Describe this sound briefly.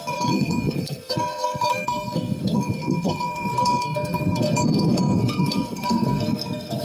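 A bell hanging from a grazing lamb's neck clinks again and again as the lamb moves, ringing at the same pitch each time. Under it, a low rushing noise swells and fades.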